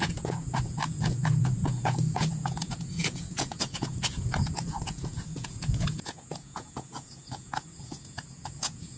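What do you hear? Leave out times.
A pestle knocking and grinding in a small metal pan, crushing garlic, shallots, candlenuts and turmeric into a spice paste, in short irregular taps.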